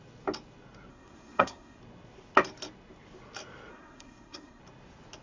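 Taper tap turned by hand in a tap wrench, cutting a thread into a metal part: a series of short, sharp metallic ticks, roughly one a second, as the tap bites and is worked round.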